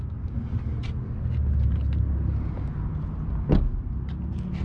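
A car door is shut with one sharp thump about three-quarters of the way through: the rear door of a 2018 Jaguar XE sedan. Before it come a low steady rumble and small handling clicks.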